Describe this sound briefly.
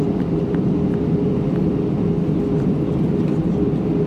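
Jet airliner cabin noise on approach: a steady, even drone of engines and rushing air, with a faint constant hum running through it.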